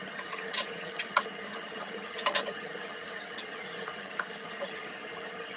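Light clicks and taps of small silver pieces and metal tools being handled on a soldering block, several in the first few seconds, over a steady low hum.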